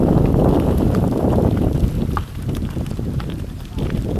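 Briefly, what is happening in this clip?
Mountain bike rolling downhill on a gravel forest track: tyres crunching and the bike rattling over the bumps in quick irregular knocks.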